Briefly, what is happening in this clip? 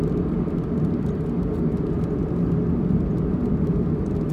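Steady road and engine noise of a moving car, heard from inside the cabin: a low, even rumble with a hum underneath and a couple of brief swells.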